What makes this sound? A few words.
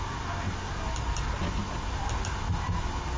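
computer mouse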